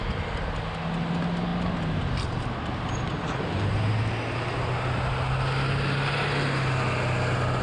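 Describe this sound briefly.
Road traffic passing on the road alongside: car and truck engines humming and tyres on the pavement, with a few sharp clicks.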